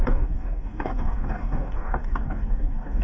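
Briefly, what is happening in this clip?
2015 Jeep Wrangler Rubicon's 3.6-litre V6 crawling over a rocky dirt trail: a steady low rumble with scattered knocks and rattles as the body and suspension jolt over rocks.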